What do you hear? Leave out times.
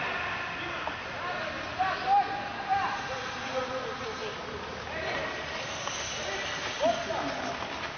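Bandy players' voices shouting and calling out across a reverberant indoor ice arena, with some held calls, over the scrape of skates and occasional sharp clacks of sticks and ball.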